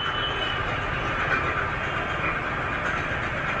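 Steady street traffic noise from motorcycles and cars, an even rush with no single sound standing out.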